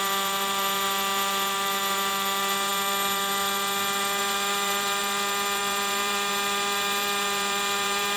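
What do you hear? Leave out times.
A steady hum with many overtones, unchanging in pitch and level.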